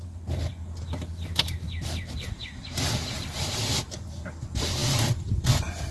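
A thin accent strip rubbing and scraping as it is slid along the seam between two stiff carbon-fiber trunk-liner panels, in a few drawn-out bouts, with a sharp click a little under one and a half seconds in.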